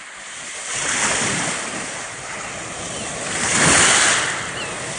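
Small sea waves breaking and washing up a shingle beach, with one louder wash about four seconds in.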